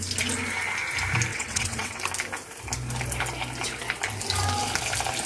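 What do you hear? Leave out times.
Boiled potato strips dropped by hand into hot oil in a wok, sizzling and crackling as they fry, the sizzle growing louder as more go in.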